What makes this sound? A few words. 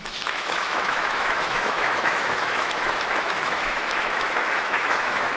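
audience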